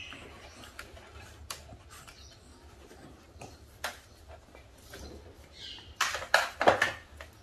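A Chihuahua puppy and a French Bulldog puppy play-wrestling on a wooden floor: scattered light clicks and scuffles, then a louder flurry of scuffling and puppy play noises about five and a half to six and a half seconds in.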